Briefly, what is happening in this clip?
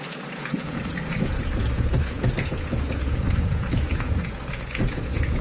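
Oil sizzling in a skillet as battered pan fish pieces fry, heard across several short edited clips.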